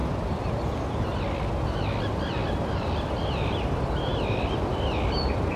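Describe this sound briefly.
Songbirds singing in a morning chorus.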